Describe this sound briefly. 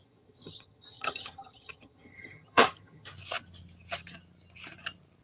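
Football trading cards being handled and slid through the hand: faint, scattered short swishes and clicks, a handful of them.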